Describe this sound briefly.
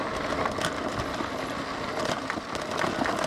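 Lectric XP 3.0 e-bike rattling over a rough, rocky dirt trail: its fat 3-inch tyres crunch on gravel and stones while the bike clatters with frequent sharp knocks and clicks.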